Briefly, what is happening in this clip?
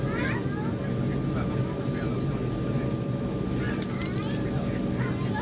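Cabin of an Embraer 190 on the ground before takeoff: a steady drone from its GE CF34 turbofan engines and airframe, with a few steady hum tones. Short high-pitched voices come over it now and then.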